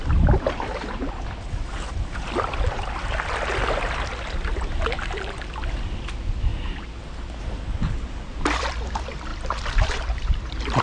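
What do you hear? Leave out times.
Kayak paddle strokes in calm river water: the blade dipping and splashing.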